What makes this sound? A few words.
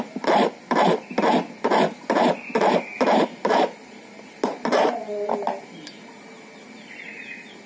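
file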